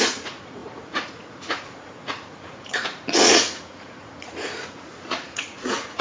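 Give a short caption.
Close-miked eating sounds: a person chewing and slurping jajang ramen noodles, with irregular short smacks and a few longer slurps.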